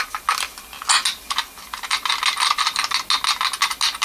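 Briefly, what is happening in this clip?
Small hard plastic parts of a shark-shaped toy being handled and fitted together: a long run of quick little clicks and taps.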